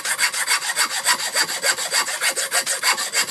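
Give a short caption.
Carbon-steel four-way wood rasp scraping across a wooden board in quick back-and-forth strokes.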